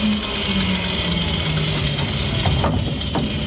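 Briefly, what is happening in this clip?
Whine of a corded rotary cutting tool spinning down after being switched off, its pitch falling slowly.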